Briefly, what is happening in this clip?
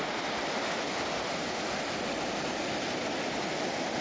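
Ocean surf breaking close to shore and washing up the sand.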